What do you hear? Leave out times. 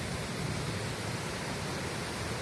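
Wide river waterfall in high flow: a steady roar of white water pouring over rock ledges.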